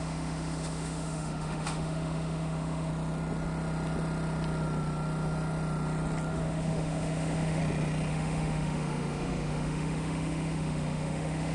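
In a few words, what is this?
generator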